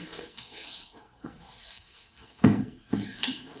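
A book being picked up and leafed through: soft rustles of paper pages and a few light handling knocks, quiet between them.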